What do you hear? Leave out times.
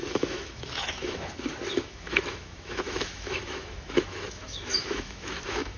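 A mouthful of snow being chewed: a quick, irregular run of crisp crunches.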